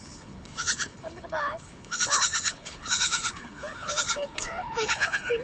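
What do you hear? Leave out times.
Young goat bleating over and over, the calls coming thickest in the first two-thirds, with people's voices around it.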